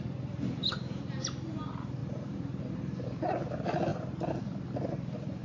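A few faint, short animal squeaks and chirps, scattered near the start with a small cluster about three and a half seconds in, over a low steady hum.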